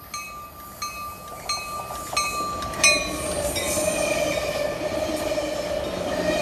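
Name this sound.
passenger train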